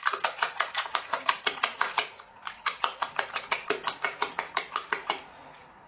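Wire whisk clinking rapidly against a ceramic bowl of beaten eggs, about six strokes a second. The clinking stops about five seconds in.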